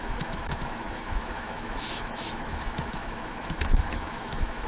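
Computer keyboard typing: quick, irregular key clicks over a steady low background hum.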